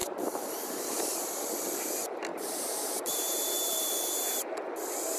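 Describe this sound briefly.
Cordless impact wrench run in several short trigger bursts, driving the mounting bolts of a new front wheel hub assembly through the steering knuckle.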